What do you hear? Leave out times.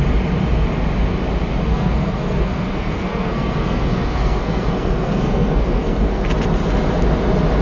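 Automatic car wash heard from inside the car.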